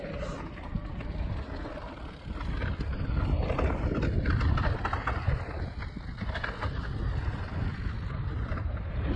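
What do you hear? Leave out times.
Giant Reign E+ e-mountain bike riding a rough enduro trail: a steady rumble of tyres rolling over the ground, with frequent knocks and rattles from the bike over bumps.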